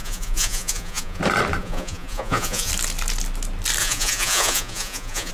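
Foil wrapper of a 2023 Bowman Mega baseball card pack being torn open and crinkled in the hands, in a run of crinkling bursts, loudest about a second in and again around four seconds in.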